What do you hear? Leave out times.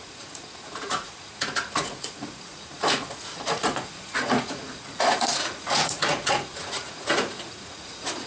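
Irregular light clicks and taps as a motherboard is set down into a metal PC case and lined up with the I/O shield, with power cables being pushed aside.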